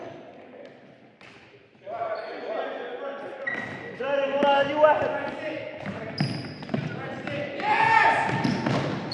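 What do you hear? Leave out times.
A futsal ball being kicked and bouncing on a wooden sports-hall floor, each hit a sharp thud that echoes in the large hall.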